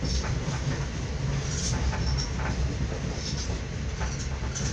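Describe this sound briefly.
Inside a moving train carriage: the steady rumble of the train running, with frequent clattering and rattling from the wheels and carriage.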